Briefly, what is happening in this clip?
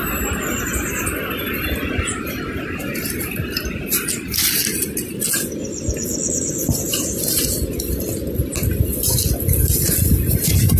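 Dry grass and twig kindling catching fire.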